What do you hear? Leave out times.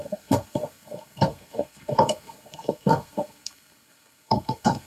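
Small, irregular metallic clicks and taps of a screwdriver and steel parts as the trigger guard screws come out of a Colt Single Action Army revolver's frame.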